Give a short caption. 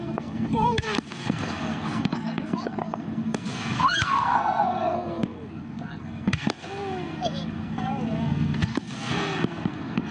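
Fireworks display: a rapid, irregular series of sharp bangs and cracks from shells bursting, with no long gap between them.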